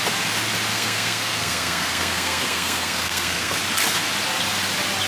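Steady hiss of forest background, with a few short knocks and snaps as dry branches are handled and footsteps cross leaf litter.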